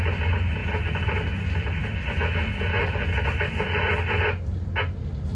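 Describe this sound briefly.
Newag Dragon electric locomotive running with a steady low rumble.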